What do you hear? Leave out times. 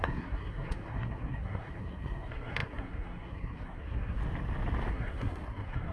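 Wind buffeting an action camera's microphone on a mountain bike riding fast down a dirt singletrack, with tyres rolling over dirt and stones and occasional sharp clicks and rattles from the bike.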